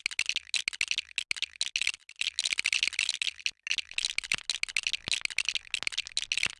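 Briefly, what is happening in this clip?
Screwdriver unscrewing screws from the metal FarDriver motor-controller housing: a dense run of quick clicks and rattles, with a few short breaks.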